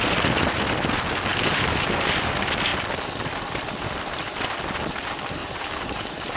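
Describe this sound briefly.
Wind rushing over a bike-mounted camera's microphone.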